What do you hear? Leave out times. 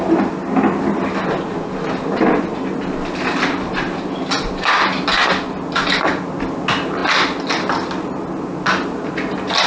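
A cat eating cooked trout from a plate on a tile floor: irregular sharp clicks and knocks of the plate and its chewing, some in quick clusters, over a low steady hum.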